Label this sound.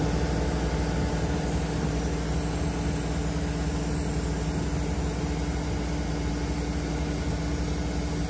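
truck engine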